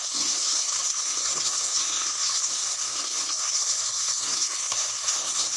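Hot oil sizzling steadily in a steel pot as a spoonful of onion-tomato paste fries with cumin seeds and bay leaves; the sizzle cuts off abruptly near the end.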